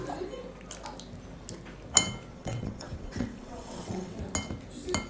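Scattered clinks and knocks of a toddler's spoon and plastic cup against a bowl while eating, the sharpest about one and a half seconds in with a short ring after it.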